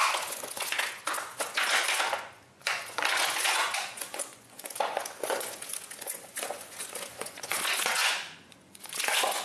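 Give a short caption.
Siberian husky chewing and biting a used plastic drink bottle: loud crinkling and crackling of the thin plastic in irregular bursts, with a couple of brief pauses.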